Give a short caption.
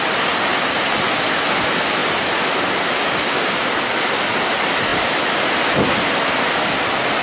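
Atlantic surf washing steadily onto the beach in an unbroken hiss, with a few short low bumps spread through it.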